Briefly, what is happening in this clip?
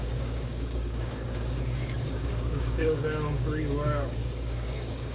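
Tyco 440 X2 HO-scale slot cars running laps around a plastic track, their small electric motors whirring steadily over a low hum.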